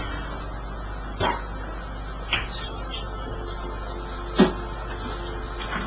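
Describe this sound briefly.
Scattered, irregular knocks and clicks over a low steady room hum.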